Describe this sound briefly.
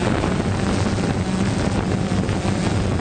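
Small multirotor drone's motors and propellers running, with a buzzing pitch that wavers up and down as the throttle changes.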